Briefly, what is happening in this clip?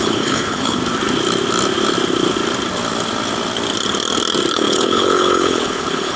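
Off-road motorcycle engines revving, the sound swelling and falling away in repeated surges.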